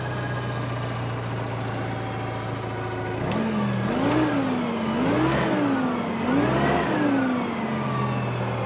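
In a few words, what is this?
forklift engine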